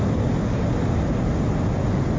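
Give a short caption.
A deep, steady rushing of fast, turbulent river water, even and unbroken throughout.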